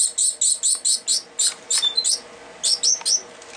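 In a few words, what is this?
finch chicks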